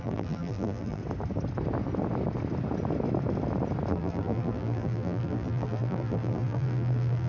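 Car driving along a paved road, heard from inside the cabin: a steady low rumble of engine, tyres and wind, with a low hum that grows stronger about five seconds in.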